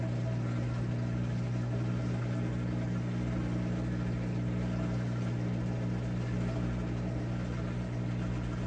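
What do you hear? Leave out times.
Top-loading washing machine running with a steady, unchanging low electric hum, while its drum stays still.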